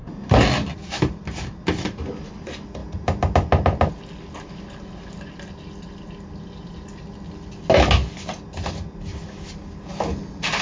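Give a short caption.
Household sounds in a quiet room.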